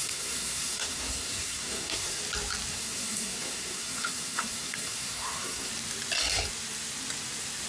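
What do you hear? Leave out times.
Seafood, sliced beef and vegetables sizzling on a hot flat griddle, a steady hiss. It is broken by scattered clicks and taps and a few louder knocks as the food is handled.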